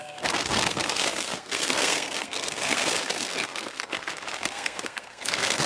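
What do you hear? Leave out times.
Sheep bleating a few times in quavering calls, between stretches of loud rustling as hay is pulled from a round bale and stuffed into a feed sack.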